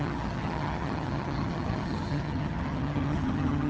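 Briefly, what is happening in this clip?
Road traffic: a steady rumble of passing vehicles.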